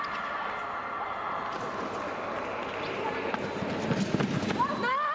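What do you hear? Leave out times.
Women's sabre bout: quick footwork stamping on the piste and sharp clicks as the two fencers attack each other. Loud shouting goes over it.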